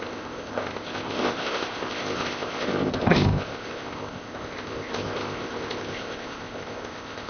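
Nature ambience of steady rushing water, swelling to a peak about halfway through and then easing off.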